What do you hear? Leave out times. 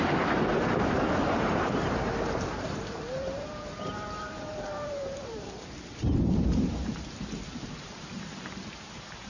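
Thunder over steady rain.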